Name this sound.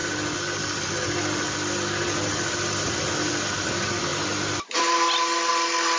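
belt grinder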